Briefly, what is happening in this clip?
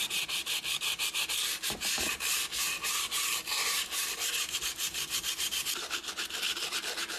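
Steel shell of a WWI German M16 Stahlhelm being sanded by hand with an abrasive sheet.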